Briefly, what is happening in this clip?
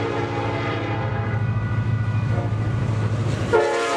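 Union Pacific freight train led by an SD70ACe approaching: a steady diesel engine rumble, with a steady high-pitched ringing through the first two-thirds.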